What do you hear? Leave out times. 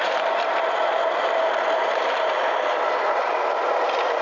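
Ride-on miniature railway train running along its narrow track, heard from on board: a steady rattling, scraping rolling noise of the wheels on the rails, with now and then a sharper click.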